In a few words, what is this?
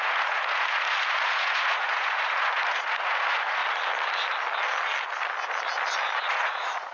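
crowd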